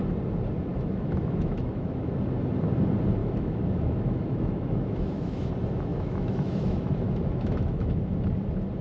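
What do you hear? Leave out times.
Steady road and engine noise of a moving car, heard inside the cabin as a constant low rumble.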